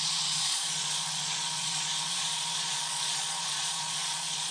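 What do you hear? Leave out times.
Handheld percussion massage gun running against the shoulder and upper back, a steady low motor hum with a hiss above it.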